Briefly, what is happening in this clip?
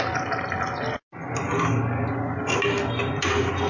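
Chicken and potato curry boiling in a metal pot, a steady bubbling.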